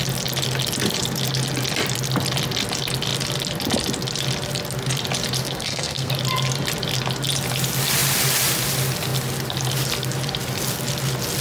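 Hot frying oil bubbling and crackling in a stainless steel pan, with scattered pops and a hiss that grows brighter about seven seconds in, over a steady low hum.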